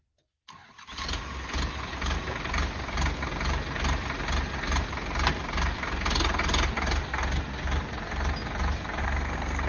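Indo Farm 3065 DI tractor's diesel engine running as the tractor drives forward, cutting in abruptly about half a second in and turning steadier near the end.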